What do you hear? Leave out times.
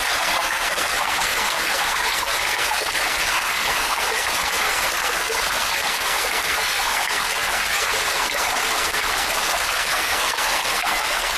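Steady, unbroken sound of running water, like a flowing stream, with no change in level.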